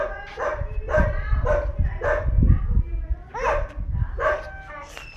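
A dog barking repeatedly: about ten short, fairly high barks in quick succession, roughly two a second.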